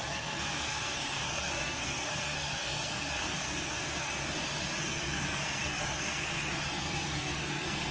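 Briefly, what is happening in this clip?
Boeing 737 jet engines idling at low power as the airliner pulls up to its stand.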